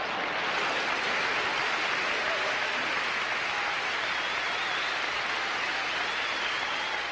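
Large audience applauding, a dense, steady clapping that holds at full strength throughout.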